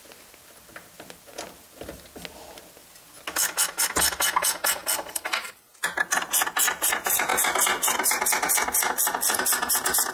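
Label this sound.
ratchet wrench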